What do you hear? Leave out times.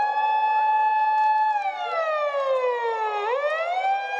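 Emergency vehicle siren wailing in slow cycles.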